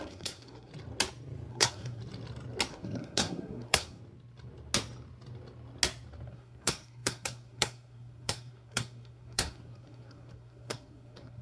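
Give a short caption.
Dusk Balkesh and Right Artemis Beyblade Burst tops spinning and clashing in a plastic stadium: a run of sharp clicks and clacks over a low whir.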